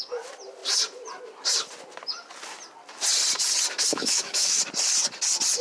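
A person shadowboxing: short swishing, hissing bursts with each punch, from sharp exhales and the rustle of arms and clothing. There are a few spaced bursts, then a fast flurry from about three seconds in until near the end.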